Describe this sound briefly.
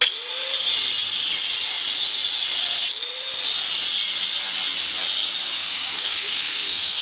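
Clinks and clicks of a steel coil being set in a bench vise.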